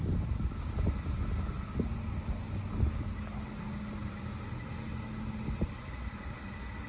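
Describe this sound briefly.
Diesel engine of a tractor-drawn aerial ladder fire truck running as the truck drives slowly up and passes close by, getting louder as it nears.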